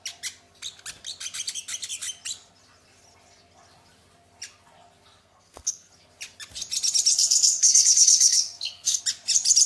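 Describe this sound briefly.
Male olive-backed sunbird (sogon) singing.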